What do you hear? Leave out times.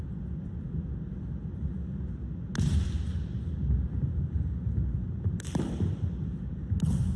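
Three sharp smacks from a changquan performer's strikes and footwork on the competition mat.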